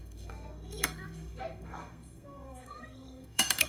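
A quick cluster of clinks from dishes and glassware being handled near the end, with a single lighter clink about a second in. Faint children's voices run underneath.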